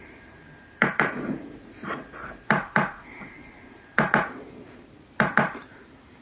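Plastic control button on a JVC RV-NB200 boombox pressed four times, each press a quick double click of press and release, stepping the unit through its source modes.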